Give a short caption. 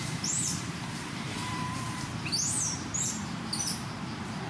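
Birds chirping: bursts of quick, high-pitched chirps and whistles that sweep up and down in pitch, over a low steady background rumble.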